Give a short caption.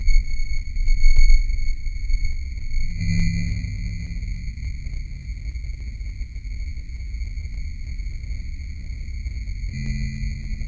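A steady high-pitched whine with a stack of overtones over a low, uneven rumble.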